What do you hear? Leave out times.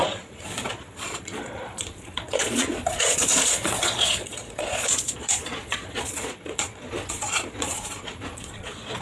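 Eating panipuri: crisp, hollow puri shells crunching between the teeth, with wet chewing of the water-filled shells.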